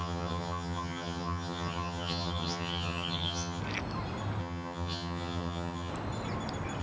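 Wild birds singing: a long, rapid trill of high notes, then a short warbling phrase about two to three seconds in. A faint low hum comes and goes underneath.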